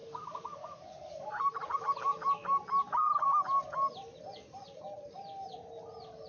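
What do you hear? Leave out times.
Male zebra dove (perkutut), said to be in strong breeding condition, cooing.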